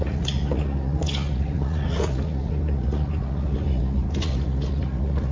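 Close-up mouth sounds of people chewing a meal, with scattered soft crunches and clicks, over a steady low hum.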